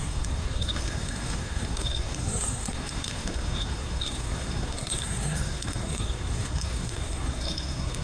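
Layered fantasy-forest ambience: a steady low rumble under scattered high, chime-like tinkling tones. A short double chirp repeats about once a second, a brief trill comes twice, and there are occasional sharp clicks, the loudest about four and a half seconds in.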